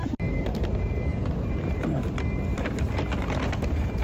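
Steady low rumble of vehicle traffic, with scattered light clicks and a few short high beeps.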